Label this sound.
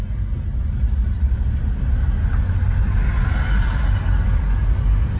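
car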